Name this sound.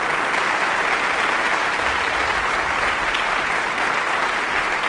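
audience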